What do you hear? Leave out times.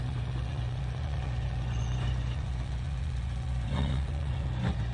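Heavy construction machinery's diesel engine running steadily and loudly, with a few short clanks.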